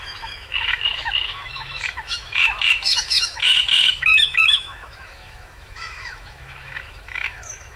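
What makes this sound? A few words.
animal calls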